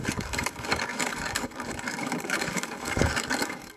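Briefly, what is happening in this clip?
Hand-cranked grain mill grinding dried corn kernels between its stones, set fine for a meal-like grind.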